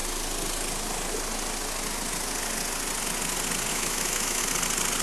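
Giant GB3 vibratory tumbler running: a steady low motor hum under the dense, even rattle and hiss of ceramic media churning in the bowl. The separator is engaged, so the media and parts ride up over the separation grate.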